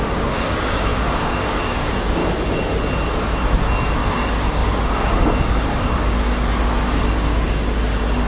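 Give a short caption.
Steady rumble of distant city traffic, an even noise with no single event standing out.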